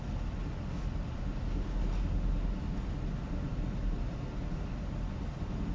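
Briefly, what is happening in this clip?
Steady low rumble of wind and rough sea around a bulk carrier under way in heavy weather, with no clear pitch or rhythm.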